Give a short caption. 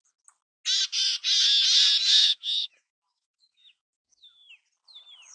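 Mountain chickadee giving hoarse chick-a-dee calls: three runs of rapid, harsh, buzzy notes.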